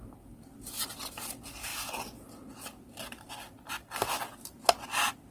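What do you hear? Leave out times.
A sheet of origami paper being folded and pressed by hand along its creases: irregular rustles and short sharp crackles of the paper, with brief pauses between.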